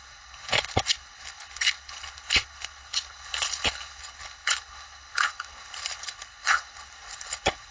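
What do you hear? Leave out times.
Glossy slime being squeezed and worked by hand, giving a string of sharp sticky clicks and pops.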